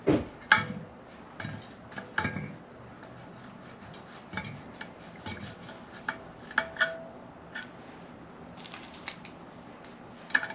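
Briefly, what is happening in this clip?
Metal clicking and clinking of a wrench and small 10 mm nuts as the nuts holding the alternator in a Porsche 911 engine cooling fan are undone and set down on a concrete floor.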